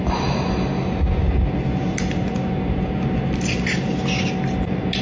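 Chopsticks clicking and tapping in a plastic takeout container while a sauce-covered fried soup dumpling is picked up and bitten. There are a couple of low knocks about a second in and a few sharp clicks later, over a faint steady hum.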